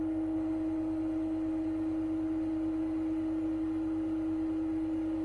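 Steady machine hum from a CNC lathe simulator's spindle sound, a constant tone with overtones, unchanged while the simulated tool makes a facing cut to the centre of the part.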